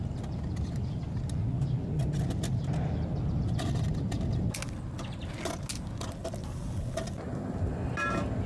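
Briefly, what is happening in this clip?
Scattered light clicks and metallic clinks as a folding stainless-steel firebox stove is handled and set up.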